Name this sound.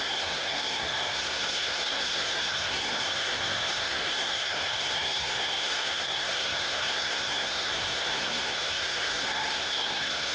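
hair dryer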